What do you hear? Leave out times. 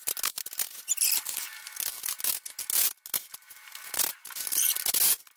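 Irregular clicking and clattering of hand-tool work on the cross member's bolts: many short, sharp clicks and knocks at an uneven pace.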